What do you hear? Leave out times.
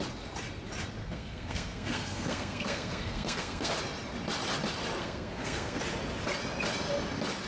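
Freight train wagons rolling past close by, their wheels clacking over the rail joints in a steady run of sharp clicks over the rumble of the train.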